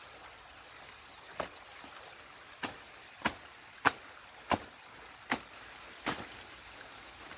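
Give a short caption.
Sticks and branches of a beaver dam cracking and snapping as they are pulled apart by hand.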